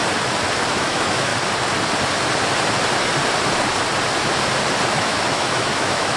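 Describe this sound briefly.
Waterfall cascading over rocks: a steady, even rush of water.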